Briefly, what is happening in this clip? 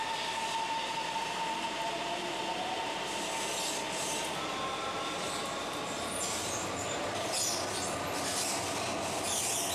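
Siemens IGBT-VVVF traction inverters of a CSR Puzhen AC18 metro train heard from inside the car as it accelerates.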